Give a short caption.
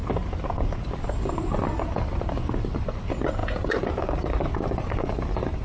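Rain pattering on the tarp overhead: a dense, irregular run of taps.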